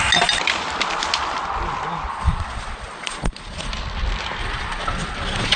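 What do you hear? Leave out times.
Broken glass and litter clinking and rustling as it is picked out of dry undergrowth by gloved hands for a rubbish bag.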